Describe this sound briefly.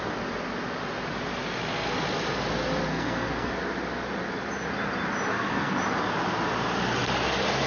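Steady road-traffic noise, a broad hiss and low rumble that swells and eases slightly.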